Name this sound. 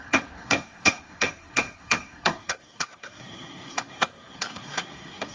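hammer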